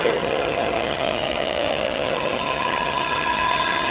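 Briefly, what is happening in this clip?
R143 subway train pulling into an underground station and braking: a steady rumble of wheels on rail with the electric motors' whine gliding down in pitch.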